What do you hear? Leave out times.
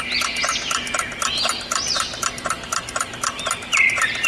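Clock ticking steadily and evenly, the countdown timer's tick track.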